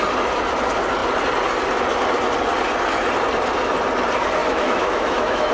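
Steady running noise inside the cab of a Fortschritt E-series self-propelled mower-windrower while it mows, engine and header running together at an even, unchanging level.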